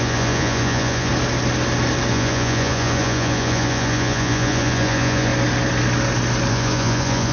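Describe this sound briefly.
Massey Ferguson 240 tractor's three-cylinder diesel engine running steadily at a fixed speed under load, driving a mini flour mill through its PTO shaft, a pulley and long flat belts, with the running belts and the mill's grinder mixed into the sound.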